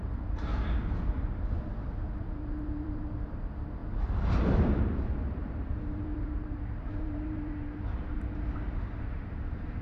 Mühlauhafen, Mannheim, Deutschland - Saturday morning in the harbour
A comparatively quit morning in the container harbour. Large container-harbour crane and associated machinery moving on the opposite side of the harbour basin. Containers being hauled on ships.The crane moving up and down along the quay. To the right motor vehicles passing over a bridge. Calls of Common Black-headed Gulls (Chroicocephalus ridibundus) can be heard calling as they fly around in the harbour. At 4 min in the recording the call of a Grey Heron (Ardea cinerea) and at 4 min 05 sec, the flight call of a migrating Tree Pipit (Anthus trivialis). Recorded with a Sound Devices 702 field recorder and a modified Crown - SASS setup incorporating two Sennheiser mkh 20